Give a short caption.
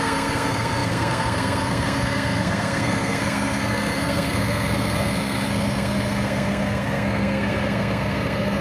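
A boat's motor running steadily as the boat moves along the lake, a continuous engine drone with its pitch shifting slightly now and then.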